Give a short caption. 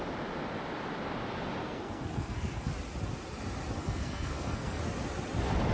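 Surf washing onto a sandy beach, with wind buffeting the microphone.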